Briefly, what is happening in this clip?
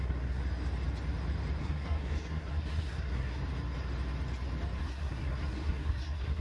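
Railroad cars rolling past: a steady heavy rumble with the irregular clicks of wheels over the rail joints.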